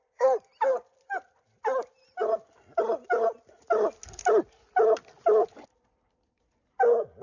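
Hunting dogs barking steadily at a treed opossum, short barks about two to three a second with a brief break near the end: the bark of dogs that have treed their game.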